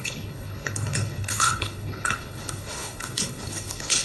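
A few sharp clicks and taps of plastic lipstick tubes and cosmetic packaging being handled and set down on a glass-topped dressing table, over a faint low steady hum.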